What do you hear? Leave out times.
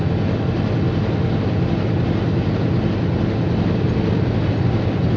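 German U-boat diesel engines running steadily: a low, unchanging drone with a fast, even pulsing beat.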